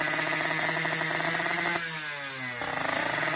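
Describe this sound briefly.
Tuned Kawasaki Ninja 155 two-stroke single-cylinder engine of a drag bike held at steady raised revs.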